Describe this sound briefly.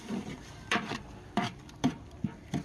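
Steel ladle stirring a wet onion-and-tomato masala in a large aluminium pot.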